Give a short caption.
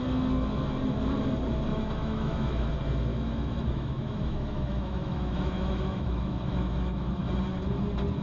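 A VW Lupo GTI race car's 1.6-litre four-cylinder engine heard from inside the stripped cabin, running hard and rising and falling in pitch through corners under road and wind noise.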